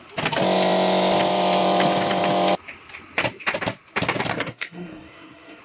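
A steady machine hum for a little over two seconds that starts and cuts off abruptly, followed by a quick run of sharp clicks.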